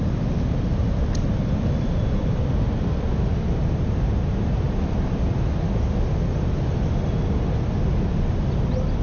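Wind buffeting the microphone: a steady, low rumbling roar that holds level throughout.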